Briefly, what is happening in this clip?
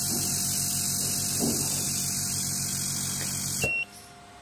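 Hydrafacial machine's pump running with a steady hum and an airy hiss, started and stopped by short beeps from its touchscreen.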